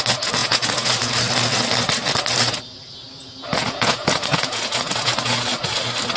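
Flux-core wire-feed welder arc crackling and spitting as steel is welded, in two bursts of about three seconds each with a short pause between them.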